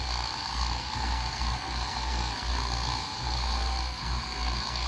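Kubota tractor engines running steadily at a distance, a low uneven rumble under a steady high insect-like drone.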